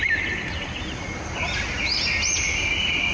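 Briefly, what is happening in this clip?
Songbirds chirping and singing, with many short, high calls and trills overlapping throughout, over a low steady background rumble.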